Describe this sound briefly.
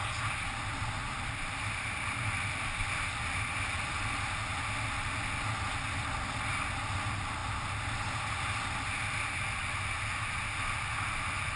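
Steady wind rush buffeting a helmet-mounted action camera's microphone during a fast downhill bicycle ride, mixed with tyre noise on asphalt.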